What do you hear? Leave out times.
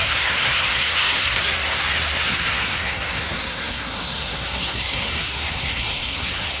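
Garden pond waterfall spilling over rocks into a koi pond.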